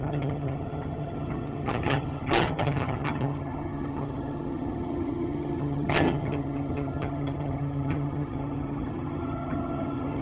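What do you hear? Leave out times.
Kobelco SK120-1 hydraulic excavator at work: its diesel engine runs with a steady hum, broken several times by sharp metallic clanks and knocks.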